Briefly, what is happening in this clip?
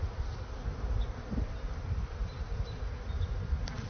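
Steady buzzing drone of a honeybee swarm, many bees in flight around the hive box and the tree.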